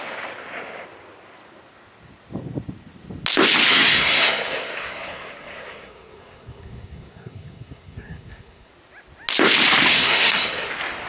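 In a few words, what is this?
rifle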